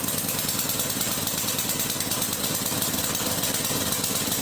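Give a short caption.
5 hp single-cylinder gasoline engine of a portable water pump, pull-started and running on its own. It now turns freely after a seized connecting rod was repaired.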